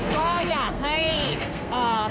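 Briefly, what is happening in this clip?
Loud steady noise of passing road traffic.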